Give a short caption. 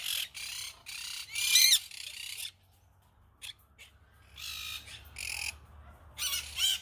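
Caged parrots squawking.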